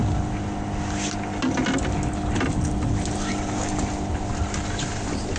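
Small boat's outboard motor running steadily at trolling speed, a low even hum with wind and water rumble over it. A couple of short knocks about one and a half and two and a half seconds in.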